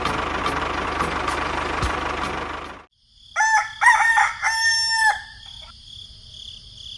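A toy tractor's small motor running, fading out about two and a half seconds in. Then a rooster crowing, the loudest sound, over a steady high chirring of crickets.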